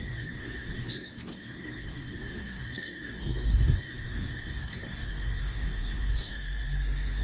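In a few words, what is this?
prinia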